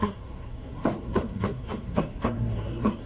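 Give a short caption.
Kitchen knife chopping carrots on a wooden cutting board.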